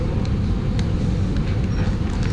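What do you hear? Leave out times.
Plastic packets of cashew nuts being slit open with a knife and handled, with short crinkles and clicks, over a loud, steady low mechanical rumble.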